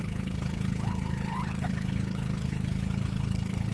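Engine of a motorized outrigger boat under way, running with a steady low drone. A short high-pitched voice call rises and falls about half a second in.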